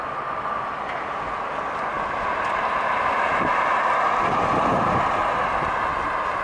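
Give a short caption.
2018 Chevrolet Corvette convertible's 6.2-litre V8 running as the car drives past, along with tyre noise.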